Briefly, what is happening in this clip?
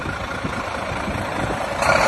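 Heavy military truck engine running as the truck drives slowly past.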